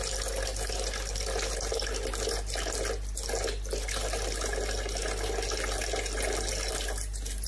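Kitchen tap running in a thin steady stream into the sink, with a few brief splashes about two and a half seconds in as a cat paws at the falling water.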